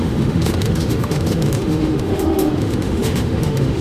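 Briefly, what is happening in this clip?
Steady low rumble of an Amtrak Silver Meteor passenger car running along the track, heard from inside the car, with scattered light clicks and rattles.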